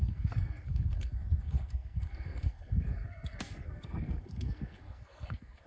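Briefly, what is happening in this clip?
Wind buffeting the microphone: an uneven low rumble that rises and falls throughout, with a few faint clicks.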